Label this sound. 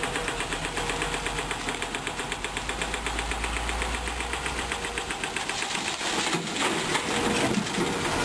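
excavator engine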